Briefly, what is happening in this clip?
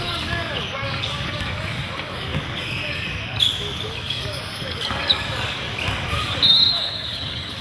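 A basketball being dribbled and sneakers squeaking on a hardwood court during a game in a large gym, over the voices of players and spectators. Short high squeaks come now and then.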